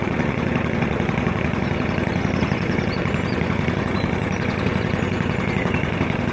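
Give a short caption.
A narrowboat's diesel engine idling steadily with an even, rapid chug.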